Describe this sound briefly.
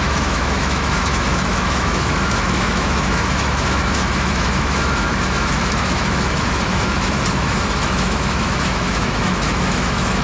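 Self-unloading forage wagon's beaters and conveyor discharging chopped oats and peas onto a silage bagger's feed table, with the machinery and a tractor engine running steadily.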